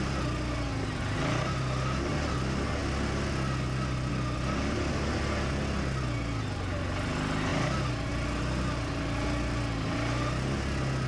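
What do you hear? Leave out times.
CFMOTO side-by-side's engine running steadily at low trail speed, heard from inside the cab, its pitch rising and falling a little with the throttle. A few knocks come through as it rides over rough ground.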